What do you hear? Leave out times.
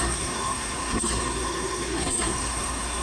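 Okamoto 16-32 DX hydraulic surface grinder in automatic cycle: a steady hum from the grinding-wheel spindle and hydraulics.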